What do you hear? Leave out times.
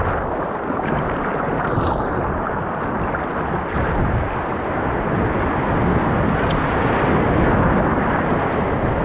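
Seawater rushing and surging around a paddled board as swell washes through a rocky gap, heard close to the water surface with wind buffeting the microphone.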